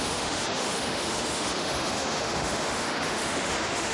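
Sea surf rushing steadily, an even wash of waves without distinct breaking crashes.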